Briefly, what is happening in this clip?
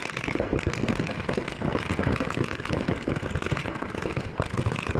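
Paintball markers firing rapid strings of shots.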